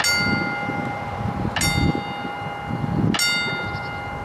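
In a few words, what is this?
level crossing bell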